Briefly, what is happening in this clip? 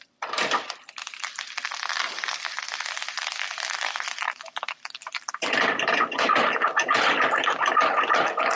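Curry leaves, cumin, peanuts and green chillies sizzling and crackling in hot peanut oil in a frying pan, a tadka tempering. The crackle starts in short spurts.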